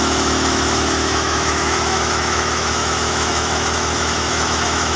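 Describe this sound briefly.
Tractor-driven wheat thresher running steadily: the tractor engine's drone under the whirr of the thresher's drum, belts and blower.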